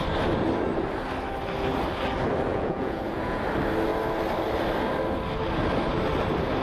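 Wind rushing over a pole-mounted action camera's microphone, mixed with a snowboard scraping across groomed snow during a run: a steady, loud rushing noise.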